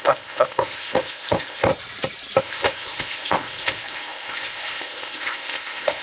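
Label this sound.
knife chopping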